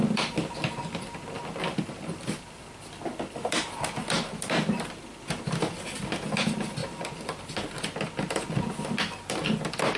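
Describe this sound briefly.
Hard plastic tool case being handled: irregular plastic clicks, taps and knocks as hands work over it.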